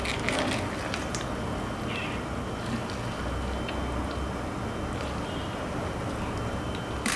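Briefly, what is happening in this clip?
A steady background hiss.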